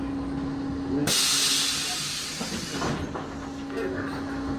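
Iveco Socimi 8820 trolleybus interior: a steady electrical hum, then, about a second in, a sudden loud hiss of compressed air released by the bus's pneumatic system that fades over about a second.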